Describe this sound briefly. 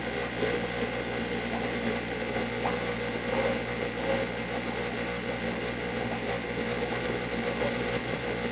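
Steady machine hum with hiss, holding several fixed tones.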